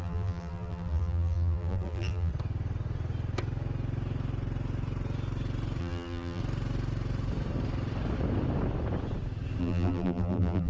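Motorcycle engine running steadily at low speed, heard from the rider's seat with wind on the microphone; about eight seconds in the engine note gives way to mostly wind noise.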